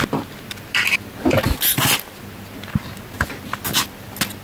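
Plastic housing parts of a Nikon SB-900 flash head being handled and fitted together: a sharp click shortly in, a short run of scraping and rubbing about one to two seconds in, then a few more light clicks.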